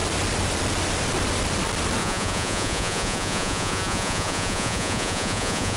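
Loud steady hiss with a low hum beneath it.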